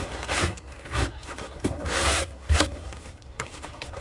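A rolled waxed-canvas socket bag loaded with sockets being pushed down into its tall cardboard box: several short scraping rubs of canvas against cardboard, a longer scrape just before two and a half seconds in, then a sharp knock.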